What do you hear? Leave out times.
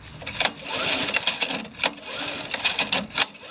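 Honda GVC140 lawn mower engine being turned over by hand for a spark test, its plug out and grounded against the valve cover.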